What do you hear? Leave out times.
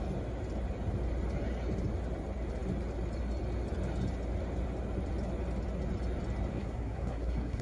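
Steady low rumble of a VIA Rail passenger train running along the track, heard from inside the passenger car, with a few faint knocks.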